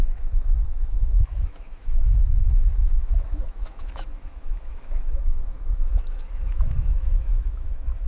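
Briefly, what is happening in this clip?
Wind rumbling over the camera microphone in gusts, with water lapping against a small boat's hull.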